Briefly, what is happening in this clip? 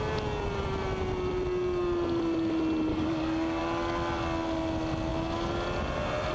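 Yamaha YZF-R6 inline-four engine running at high revs, heard from on board at racing speed, its pitch rising and falling with the throttle.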